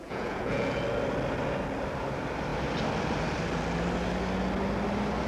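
Street traffic noise with a car engine running, starting abruptly about half a second in; the engine's pitch rises slowly in the second half.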